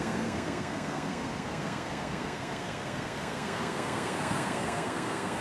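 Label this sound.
sea surf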